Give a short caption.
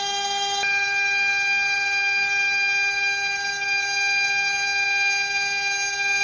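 CNC router spindle running with a steady whine made of several fixed tones.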